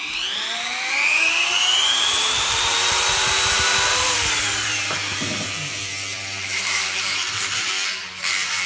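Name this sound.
gyroscope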